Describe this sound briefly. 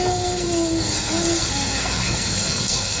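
Kitchen tap running into a stainless steel sink during dishwashing.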